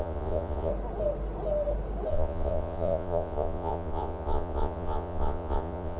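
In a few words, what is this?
gull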